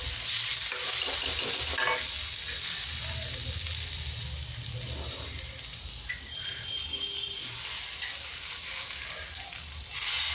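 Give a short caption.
A few metal knocks of a steel plate being handled on the pan.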